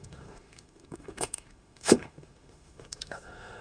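A few faint, scattered clicks and crinkles of a plastic water bottle being handled after a drink.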